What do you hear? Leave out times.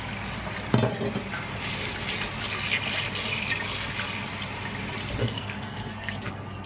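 Kitchen tap running into a stainless steel bowl of lettuce, water splashing as hands swish the leaves, with a few light knocks against the bowl.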